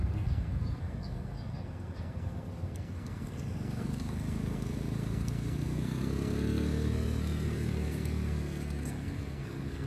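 A motor vehicle's engine approaching and passing, building from about three and a half seconds in, loudest near the middle and fading toward the end, over a steady low rumble.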